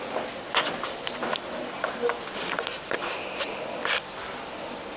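A terrier puppy's claws clicking and tapping on a wooden floor as it walks, in irregular light taps over the first four seconds.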